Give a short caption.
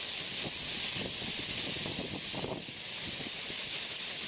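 Creek water pouring steadily over a low concrete weir into a foaming pool, with wind buffeting the microphone in gusts underneath.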